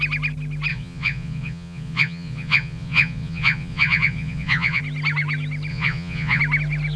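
Curlew calling: short, sharp notes repeated in quick runs of several a second, over a steady low hum.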